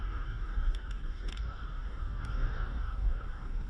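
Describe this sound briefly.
Wind and water noise aboard a small open boat in choppy water: a steady low rumble of wind buffeting the camera microphone under a rushing hiss.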